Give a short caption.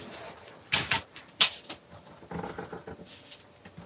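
Coloured pencil scratching faintly on paper as it is worked over a drawing.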